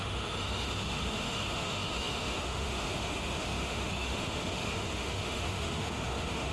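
Klasek RDG60ZL yellow smoke grenade burning, a steady hiss as the smoke pours out, a little stronger about one to two seconds in.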